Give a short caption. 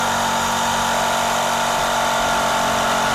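Corded electric jigsaw running without a break, its blade cutting through wood.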